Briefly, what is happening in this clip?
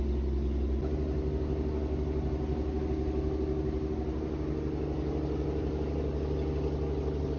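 The specially built laver-harvesting boat's engine running under way, loud and steady, at a roar.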